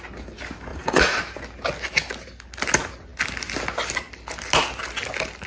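A white cardboard product box being opened by hand, its flaps and tray rubbing and snapping, with a plastic bag crinkling inside. The sharp crackles come in irregular bursts, the loudest snap about a second in and another near five seconds.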